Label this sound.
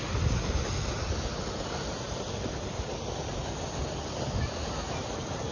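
wind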